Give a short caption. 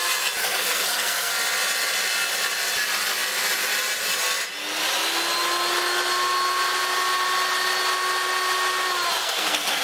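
Power tool working wood, a steady loud rasping noise throughout.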